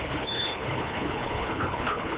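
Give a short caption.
Belt-driven metal lathe running steadily while turning a truck drive-shaft part.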